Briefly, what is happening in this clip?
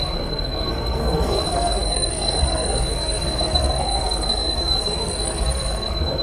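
SEPTA Broad Street Line subway train running, heard from inside the car.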